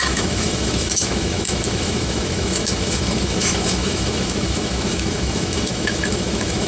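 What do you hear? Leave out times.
Light clicks and clatter of a small circuit board being handled and clipped in and out of a helping-hands stand's alligator clips.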